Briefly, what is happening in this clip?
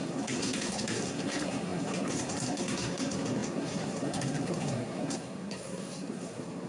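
Light plastic taps and clicks of work at a pen-display drawing tablet, a stylus on the screen and shortcut keys.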